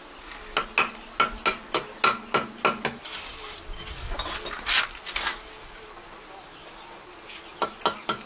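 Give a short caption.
A steel trowel working hollow clay bricks and mortar.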